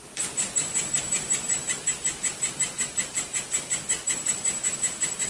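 Handheld 3D printing pen's filament-feed motor running as it pushes out plastic, a whirring tick about five times a second that starts abruptly a little under half a second in.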